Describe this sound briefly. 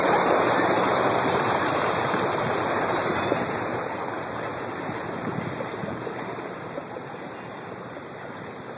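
Shallow water rushing and splashing along a fountain's stone channel.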